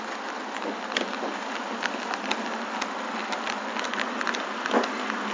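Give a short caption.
Model train rolling along the track: a steady rattling hiss of wheels and running gear with many irregular sharp clicks.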